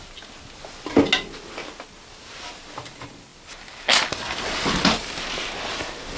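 A wooden match struck on its box about four seconds in, a sharp scratch that is the loudest sound, followed by a couple of seconds of the match flaring as it catches. Before it, kindling and wood handled at an open woodstove firebox: a few light knocks and rustles.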